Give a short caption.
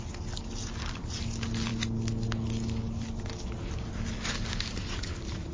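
A climbing tether rope and gear being handled and coiled against the tree: rustling with scattered clicks, over a steady low hum.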